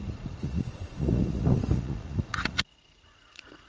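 Wind buffeting the microphone in an irregular low rumble, with a couple of sharp clicks near the end, then an abrupt drop to near quiet.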